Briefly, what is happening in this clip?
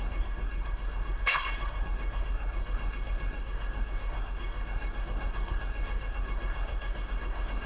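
Truck engine running with a steady low pulsing drone, with three short horn toots.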